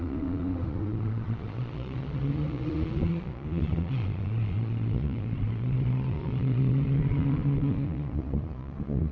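A passing vehicle's engine accelerating: its pitch climbs steadily, drops at a gear change about halfway through, then holds steady before fading near the end. Wind buffets the microphone throughout.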